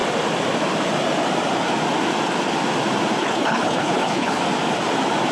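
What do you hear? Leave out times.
Stream water rushing steadily over small rocky cascades, an even, unbroken splashing.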